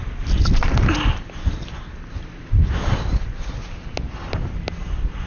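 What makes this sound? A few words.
tennis ball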